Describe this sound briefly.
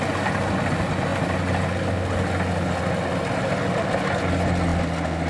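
Kubota DC-70 Plus rice combine harvester's diesel engine running steadily under load as it cuts and threshes.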